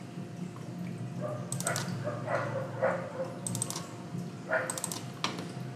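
Computer mouse clicking in small quick groups, about one and a half seconds in, about three and a half seconds in and again about four and a half seconds in, over a steady low hum.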